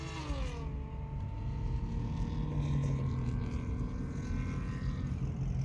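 Car engine whose pitch climbs and then drops about a second in, then holds a steady drone at nearly constant speed, heard from inside a moving car.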